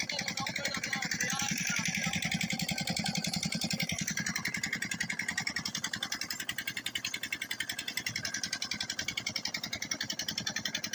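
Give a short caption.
Engine of a wooden river ferry boat running steadily with a rapid, even pulse.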